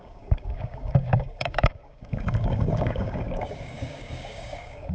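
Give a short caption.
Scuba breathing recorded underwater through a diver's regulator.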